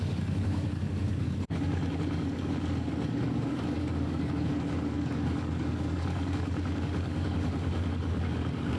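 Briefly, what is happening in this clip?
Flat-bottom boat's motor running steadily at speed over choppy water, with the rush of wind and water over it.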